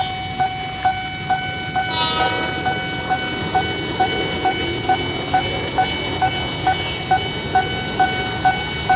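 Railway level-crossing warning bell ringing steadily, about two strikes a second, signalling that a train is about to pass. A short higher tone sounds about two seconds in.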